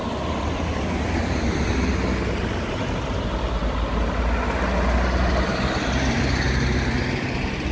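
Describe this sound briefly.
Road traffic passing close by.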